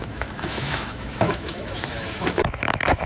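Rustle and bumps from a handheld phone being carried at a fast walk: a loud rustling burst at the start and a few knocks near the end, with faint voices in between.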